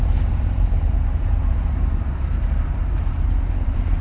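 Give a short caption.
Steady low rumble of ship engines as a large container ship and its pilot boat pass close by, mixed with wind buffeting the microphone.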